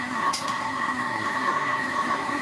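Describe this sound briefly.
A steady mechanical drone with a constant high whine, unchanging throughout, with a few light knocks.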